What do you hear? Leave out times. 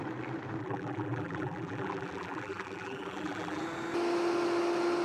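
Vitamix blender motor running at speed, chopping baby carrots, spinach and frozen berries in juice.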